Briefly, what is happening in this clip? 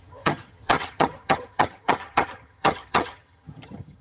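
Hammer driving nails into wood.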